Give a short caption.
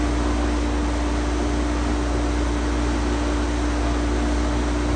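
Hydrotherapy pool's pump running: a steady hum with an even rushing noise underneath.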